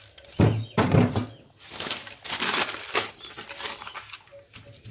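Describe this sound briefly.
Aerosol spray-paint cans hissing in several short bursts.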